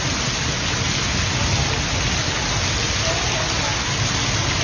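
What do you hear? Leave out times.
Heavy rain pouring onto floodwater that is running along a narrow street: a steady, dense hiss with a deep rumble underneath.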